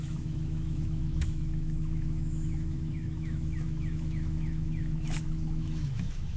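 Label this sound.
trolling motor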